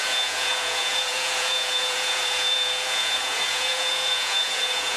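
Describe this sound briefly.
Revlon One-Step hot-air brush blow-drying hair: its motor and fan run steadily, a rush of air with a constant high whine.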